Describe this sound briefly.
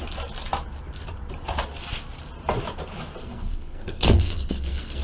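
Plastic wrapping crinkling and a cardboard trading-card box being handled and opened, with scattered taps and clicks.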